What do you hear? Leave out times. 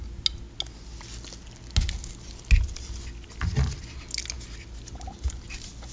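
Handling noises from a 100 mL graduated cylinder being filled with water and held in a gloved hand: scattered small clicks and rustles, with a few soft knocks.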